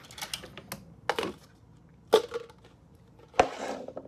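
A drink cup being handled: a few scattered sharp clicks and knocks, the loudest about two and a half seconds in and near the end.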